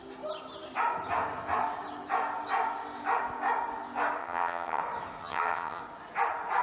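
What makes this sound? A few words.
dog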